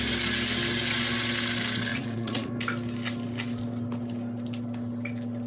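Panko breadcrumbs rustling in a plastic tub as a salmon croquette is pressed and turned in them: a dry, even hiss for about two and a half seconds, then scattered light clicks and taps. A steady low hum runs underneath.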